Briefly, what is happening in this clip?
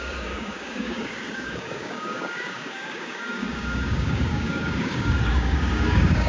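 Low rumble of the ice cream truck driving off, mixed with wind buffeting the phone microphone.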